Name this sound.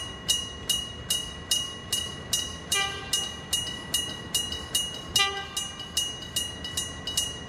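crossing bell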